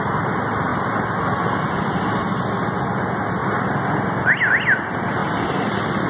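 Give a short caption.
Steady rush of wind and road noise while travelling along a road.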